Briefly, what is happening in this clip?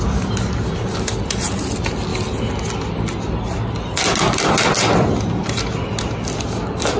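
Hand work on a steel shed's roof panel as it is bolted and taped down.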